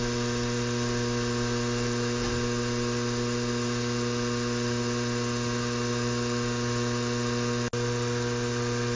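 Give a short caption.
DADI DA-968 ultrasonic cleaner running: a steady electrical hum with a faint high hiss above it, with no change throughout, as it cleans mechanical keyboard switch housings in citrus cleaning solution.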